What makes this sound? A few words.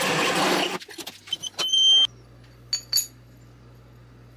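metalworking tools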